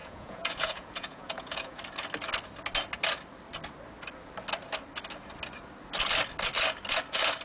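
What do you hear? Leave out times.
Lilliput child's toy typewriter being typed on. Its type-bar keystrokes clack in quick irregular runs of several strokes, with short pauses between runs.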